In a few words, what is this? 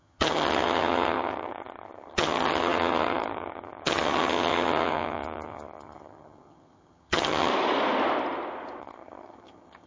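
pistol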